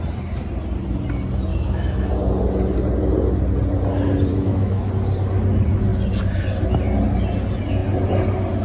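A steady, low motor hum, like an engine running at idle, holding one pitch throughout.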